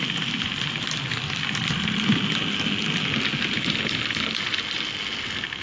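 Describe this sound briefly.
H0-scale model BR 64 steam locomotive running along the track: a steady hissing whir of motor and wheels, with irregular sharp clicks as the wheels pass rail joints and points.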